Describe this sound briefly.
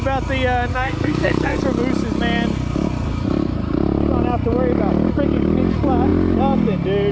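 Yamaha WR250R's single-cylinder four-stroke engine working up a rocky trail, its revs rising and falling constantly with the throttle and gear changes.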